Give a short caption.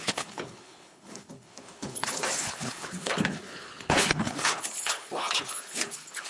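Hand pulling repeatedly at a car door handle that is frozen shut: irregular plastic clicks, knocks and rattles as the iced-up door fails to open.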